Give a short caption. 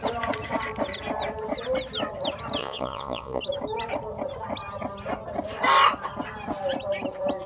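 A broody hen clucks steadily on the nest while newly hatched chicks peep rapidly in high, short chirps. A few louder calls stand out.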